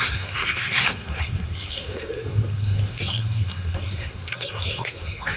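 Garden scissors snipping okra pods off the plant: a few sharp clicks a couple of seconds apart, the last the loudest. Faint bird chirps come through behind them.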